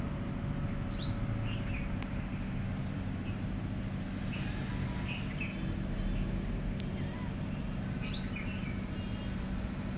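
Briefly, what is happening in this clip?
Tiny kitten mewing a few times, high and thin.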